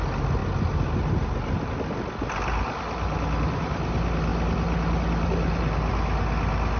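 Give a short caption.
John Deere 4010 tractor's six-cylinder engine running steadily as the tractor is driven and its front loader bucket is raised.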